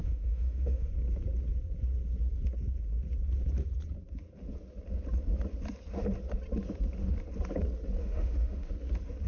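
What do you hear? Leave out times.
Low rumble of wind buffeting the microphone, with scattered rustling and light clicks.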